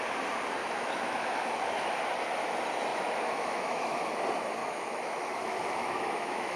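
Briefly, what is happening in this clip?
Embraer 170 jet airliner climbing out after takeoff.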